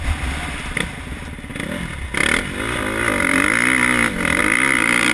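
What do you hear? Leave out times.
KTM 350 SX-F's single-cylinder four-stroke engine revving up and down as the motocross bike is ridden around a dirt track, with knocks and clatter over the bumps.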